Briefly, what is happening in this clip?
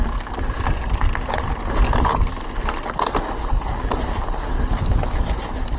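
Mountain bike rolling over a dirt and gravel trail.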